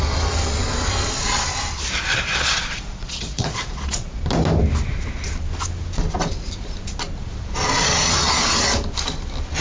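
Utility knife blade slicing through heavy white paper along a steel ruler on a cutting mat: long scraping strokes, with paper shifting and rustling. A single sharp tap about halfway through is the loudest sound.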